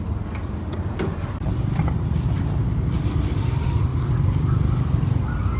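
Steady low rumble of street traffic, with a few sharp clicks and clatters.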